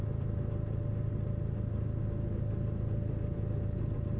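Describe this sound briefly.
Snowplow vehicle's engine running steadily under a constant low hum.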